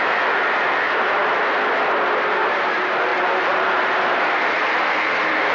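Steady hiss of CB radio static through an open-squelch receiver between transmissions, with faint steady whistle tones mixed in. The band noise is typical of weak, long-distance skip conditions.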